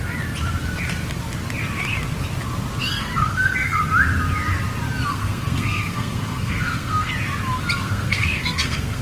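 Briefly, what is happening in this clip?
Dawn chorus: many birds calling over one another, with short chirps and whistled notes throughout and a low steady rumble underneath.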